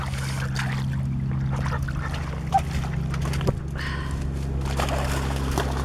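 Shallow river water splashing and sloshing as a dog runs through it after a thrown rock, over a steady low hum.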